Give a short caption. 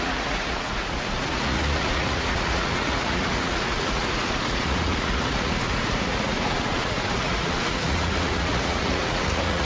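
Heavy rain pouring down onto a flooded street, a steady dense hiss, with a low rumble coming and going underneath.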